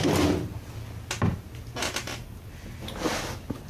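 Handling noises as a handbag is set aside and another is lifted out of a cardboard shipping box: a brief rustle at the start, a sharp knock about one and a half seconds in, then a few light ticks and soft rustling.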